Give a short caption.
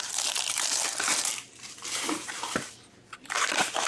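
Crinkling and tearing of card-box packaging as a sealed hobby box of hockey cards is opened and a foil card pack is taken out, in three bursts of crackling with short pauses between.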